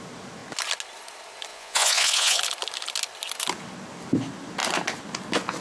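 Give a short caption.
Foil chip bag and the foil card packet inside it crinkling and rustling as hands handle them.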